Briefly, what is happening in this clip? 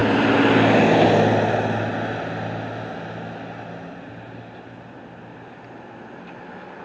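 Heavy truck driving past.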